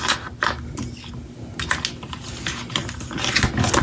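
Soft crinkling of clear plastic binder pocket pages with scattered light ticks and clicks as photocards are slid into the sleeves and a page is turned.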